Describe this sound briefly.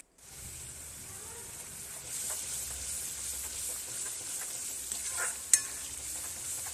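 Masala paste sizzling in oil in a metal kadhai while a metal spatula stirs it.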